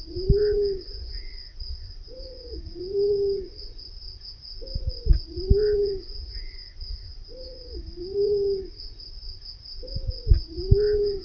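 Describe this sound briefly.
Black-naped fruit dove cooing.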